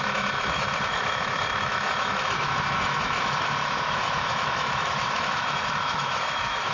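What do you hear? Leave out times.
Siruba industrial overlock (serger) machine running steadily at speed with no fabric, sewing off a thread chain. The chain forms properly, the sign that the looper and needle timing and the guide settings are correct.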